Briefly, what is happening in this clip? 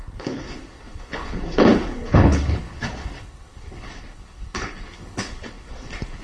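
Scattered knocks and bumps of wooden doors and cupboards being handled in an empty house.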